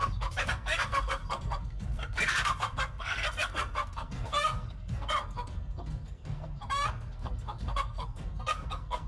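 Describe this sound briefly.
A mother hen clucking in rapid, agitated alarm calls at a snake that is threatening her chicks.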